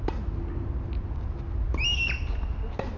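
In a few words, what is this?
tennis ball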